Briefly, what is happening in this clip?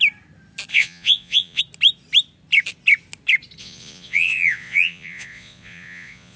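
Green leafbird (cucak ijo) singing.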